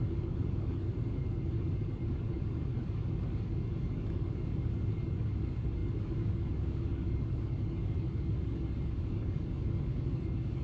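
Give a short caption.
Steady low rumble inside the cabin of a Boeing 777-300ER from its engines and airframe, with a faint thin whine above it.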